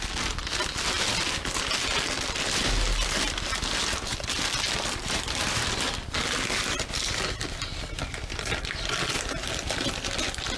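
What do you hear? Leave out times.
Plastic courier mailer bag crinkling and tearing as it is handled and ripped open: irregular sharp rustles and rips.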